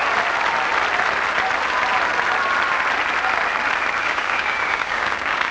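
Studio audience applauding steadily at the end of a live rap performance, dense clapping with a few voices calling out over it.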